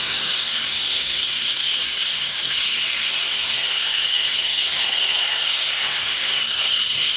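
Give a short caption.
A steady low hum.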